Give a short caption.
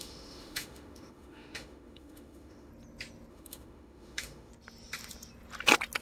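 Live prawns flicking in a wet fishing net as the catch is handled: irregular small clicks and crackles with a little dripping water.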